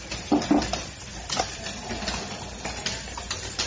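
Steak and vegetables sizzling faintly in a skillet, with a few light clicks.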